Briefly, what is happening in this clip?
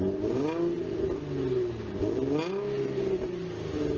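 Nissan 350Z's VQ35DE Rev Up V6 heard at the exhaust, breathing through a Motordyne XYZ Y-pipe and high-flow catalytic converter.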